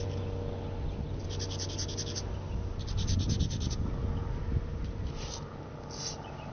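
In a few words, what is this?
chalk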